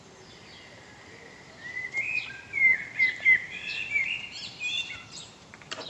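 A songbird singing one quick, warbling phrase of about four seconds, starting about one and a half seconds in, over a faint outdoor background; a couple of brief clicks follow near the end.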